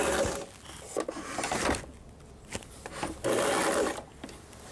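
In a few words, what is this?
sewing machine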